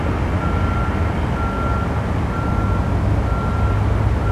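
Vehicle reversing alarm beeping at a steady pace, about one half-second beep a second, over a low steady rumble.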